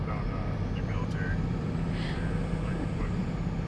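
Steady road and engine rumble heard inside a moving vehicle's cabin.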